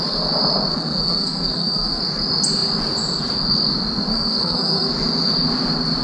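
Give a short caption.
Insects trilling steadily: a continuous, thin, high-pitched drone that never lets up.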